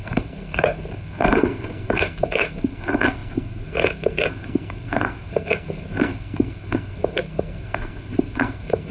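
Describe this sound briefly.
A person biting and chewing white chalk sticks.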